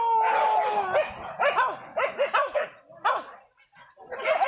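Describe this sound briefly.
A pack of boar-hunting dogs barking and yelping in quick, overlapping barks.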